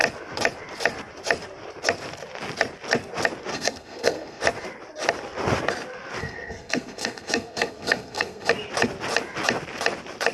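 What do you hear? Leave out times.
Kitchen knife slicing shallots on a wooden chopping board.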